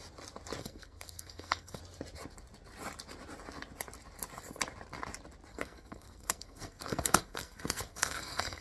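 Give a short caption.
Brown paper mailer being torn open and crinkled by hand: irregular ripping and rustling of the paper.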